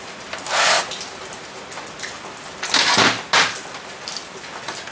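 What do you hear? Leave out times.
Metal parts of a small electric water pump knocking and clinking on a workbench as the motor is handled and turned around during reassembly. There are several sharp knocks spread through.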